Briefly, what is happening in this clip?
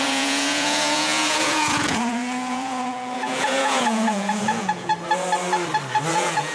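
Skoda Fabia S2000 rally cars' naturally aspirated 2.0-litre four-cylinder engines revving hard, the pitch climbing and dropping again and again through gear changes and lifts, with tyres squealing.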